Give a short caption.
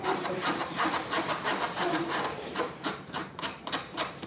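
A spoon scraping powdered sugar through a fine wire-mesh sieve, in faint, quick, repeated strokes.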